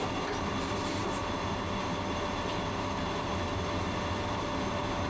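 Comeng A-class tram running along street track: a steady rumble with a steady hum over it, and a single sharp clack about half a second in.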